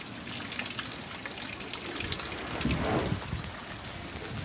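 Steady rain falling on standing floodwater and wet paving, a dense patter of drops. About three seconds in, a louder low rumble rises over it for about a second.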